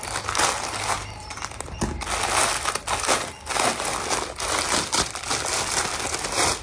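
Thin plastic packaging crinkling in irregular bursts as it is handled and unwrapped.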